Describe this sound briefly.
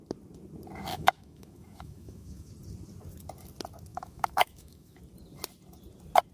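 A knife cutting raw potatoes held in the hand, with pieces dropping onto a small pan, beside a crackling wood campfire.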